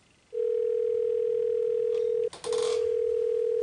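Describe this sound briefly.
Telephone ringback tone heard while waiting for the call to be answered.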